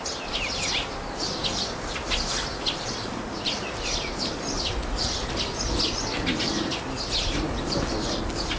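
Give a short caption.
Small birds chirping and twittering over a steady outdoor background, with many short, high calls in quick succession.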